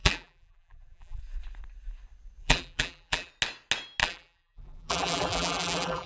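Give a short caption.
Glock pistol shots in an indoor range with concrete walls.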